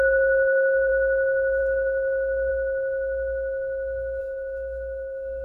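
A single singing-bowl-like tone ringing out after one strike and slowly fading, with a slight waver in its level.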